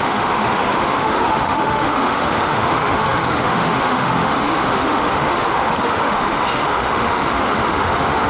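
VL8M electric locomotive hauling a freight train at slow speed: a steady running noise with a low hum underneath.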